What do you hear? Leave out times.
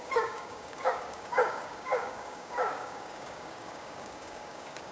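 Finnish hound (finnstövare) baying on a hare's trail.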